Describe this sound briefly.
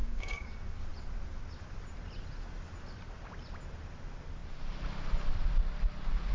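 Wind rumbling on the microphone.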